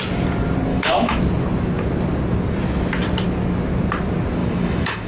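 Light metal clicks and clinks, about seven scattered taps, as parts of a scooter's rear drum brake are handled and fitted by hand. A steady low hum runs underneath.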